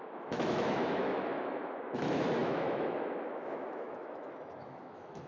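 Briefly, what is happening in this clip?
Bursts of automatic gunfire echoing through a large hall.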